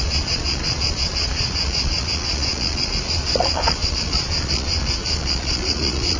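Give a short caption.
Crickets chirping in a steady, fast-pulsing high-pitched trill, with a low rumble underneath.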